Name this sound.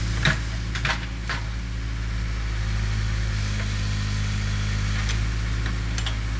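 backhoe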